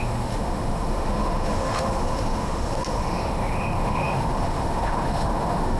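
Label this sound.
bird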